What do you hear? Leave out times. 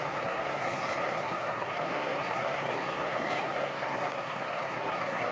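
Valtra A124 tractor's engine running steadily while it drives the hydraulics of a forestry trailer crane loading logs. A few short knocks come through as the logs are laid onto the load.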